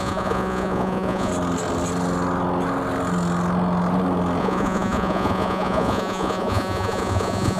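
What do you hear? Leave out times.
Walk-behind lawn mower's Briggs & Stratton 550 Series 158cc single-cylinder engine running, cutting grass, smooth now that a badly fouled spark plug has been replaced.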